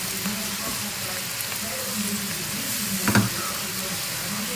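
Spinach leaves and stems sizzling in a frying pan while being stirred with a silicone spatula: a steady frying hiss, with two sharp knocks of the spatula against the pan, about three seconds in and at the end.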